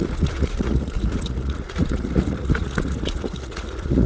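Wind buffeting the microphone, with irregular knocks and rattles from a VSETT 8 electric scooter riding over a rough dirt path.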